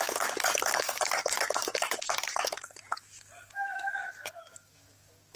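A burst of rapid, irregular hand clapping for about three seconds, then a rooster crowing faintly about four seconds in.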